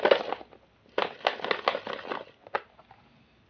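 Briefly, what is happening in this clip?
Cellophane-wrapped toffees rustling and clattering against hard plastic as they are handled in a plastic lunch box and tipped into a plastic toy dump truck's bed. It comes in bursts: a few short rustles.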